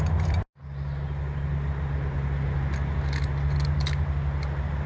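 A steady low engine-like hum, with a few short metallic clicks about three to four seconds in from wrenches tightening a steel pipe coupler. The sound cuts out for a moment near the start.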